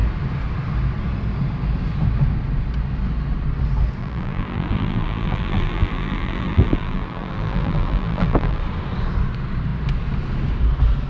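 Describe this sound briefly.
Road noise inside a car cruising on a highway: a steady low rumble of engine and tyres, with a few brief swells of higher-pitched noise.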